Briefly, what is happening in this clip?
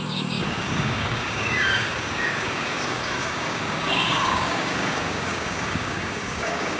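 Outdoor ambience: small birds chirping, with a fast, buzzy repeated call, over the low hum of an engine rising and falling like a passing vehicle.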